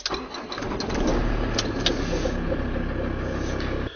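A few key clicks, then a campervan's engine starts and runs at a steady idle.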